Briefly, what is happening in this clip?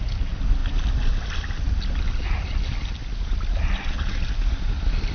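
Low wind rumble on the microphone, with a kayak paddle dipping and splashing in the water a few times.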